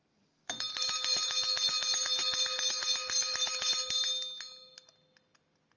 sound of the bell